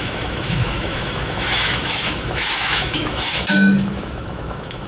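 Metal spoon scooping ground black pepper from a glass jar: a few short scraping strokes about two seconds in, then a sharp clink of metal near the end.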